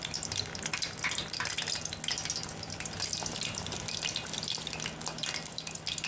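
Hot oil bubbling and crackling around aloo pies (potato-filled dough) deep-frying in a cast-iron pot: a dense, continuous patter of sharp little pops and sizzle.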